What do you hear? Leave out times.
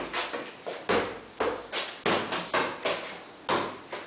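A football being juggled.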